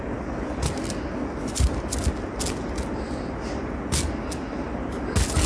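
Plastic fidget toys being handled close to the microphone: scattered sharp clicks and knocks, four of them louder than the rest, with lighter ticks in between.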